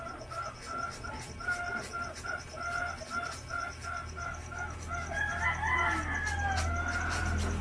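A rooster crows once, about five and a half seconds in, over a steady background of quick pulsing chirps repeating about four times a second. A low rumble builds near the end.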